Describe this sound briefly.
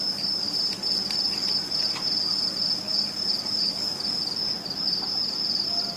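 Crickets chirping in a faint, steady high trill.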